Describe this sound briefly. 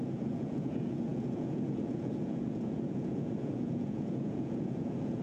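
Airbus A330-300 cabin noise in flight: the steady, loud rush of engines and airflow heard through the fuselage.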